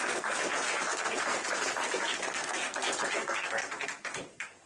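Audience applauding after a reading, a dense patter of many hands clapping that dies away about four and a half seconds in.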